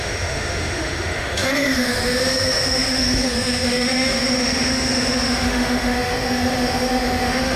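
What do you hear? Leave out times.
Ao Sen Ma CG035 quadcopter's brushless motors: after a few quick clicks they spin up to a steady whine.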